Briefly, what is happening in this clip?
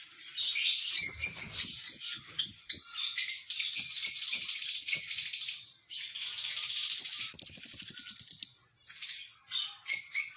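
Lovebirds chattering.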